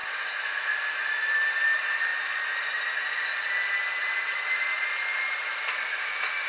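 HO-scale BR 232 'Ludmilla' diesel locomotive model running slowly, its ESU sound decoder playing the diesel engine sound through the model's small speaker: a tinny, hissy engine noise with no bass, with a whine rising steadily in pitch as the locomotive gathers speed.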